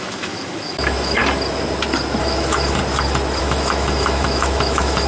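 Rapid, regular light ticking, about five ticks a second, over a low steady hum, as the Unimog 419's diesel fuel system is hand-primed to bleed air out at the fuel filter's bleeder screw.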